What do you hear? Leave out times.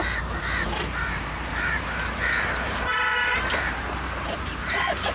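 Birds calling in the trees.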